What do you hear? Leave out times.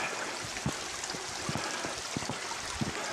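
Footsteps crunching on loose stones of a forest trail, many short sharp steps, over the steady rush of a small mountain stream.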